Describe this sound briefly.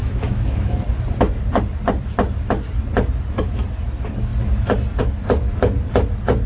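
Cleaver chopping cooked meat on a cutting board.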